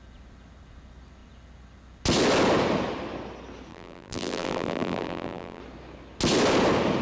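Three rifle shots about two seconds apart, each trailing off in a long echo. They match the three 5.56 NATO rounds fired at the test glass.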